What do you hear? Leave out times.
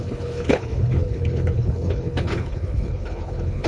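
JCB backhoe loader's diesel engine running steadily under load as the backhoe digs and dumps soil.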